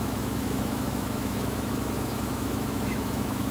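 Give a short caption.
The engine of the Tuula II, a wooden water bus, running steadily under way, heard from its deck as an even low drone.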